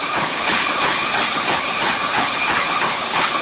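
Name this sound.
treadmill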